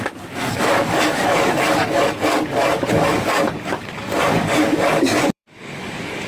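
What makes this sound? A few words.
wood carving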